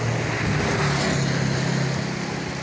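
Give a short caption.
Fast-flowing floodwater of the swollen River Lugg rushing past a bridge wall: a steady, even rush.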